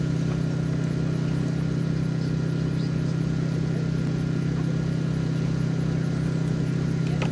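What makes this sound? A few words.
mechanical hum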